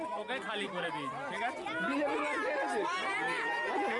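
Speech: a man talking into a handheld microphone, with other voices chattering over and around him.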